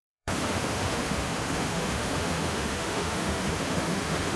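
A small stream cascading over rocks: a steady, even rush of water that starts abruptly about half a second in.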